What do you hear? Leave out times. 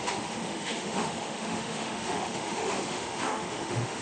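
BK-140A automatic cellophane overwrapping machine running as it wraps decks of playing cards in film.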